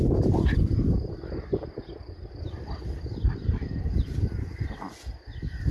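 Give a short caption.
Two puppies, a Tosa Inu mix and a small black pup, growling as they play-fight.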